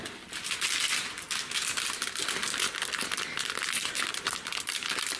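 A small clear plastic packet of sprinkles crinkling in a dense run of quick crackles as fingers pinch and work at its top.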